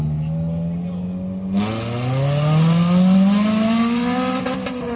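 Acura RSX's four-cylinder engine revving hard as the car accelerates away. The pitch climbs for about three seconds and then drops. A loud rushing noise cuts in about two seconds in, as the car pulls harder.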